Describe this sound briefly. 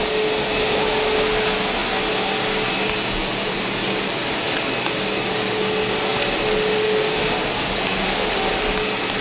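Vacuum cleaner running steadily: an even rushing noise with a faint steady whine.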